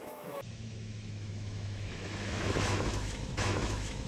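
2022 Ford Bronco driving past at close range on a sandy dirt track: a steady engine hum with tyre and road noise on the sand. It grows louder as the truck approaches, peaks about three to four seconds in as it passes, then starts to fade.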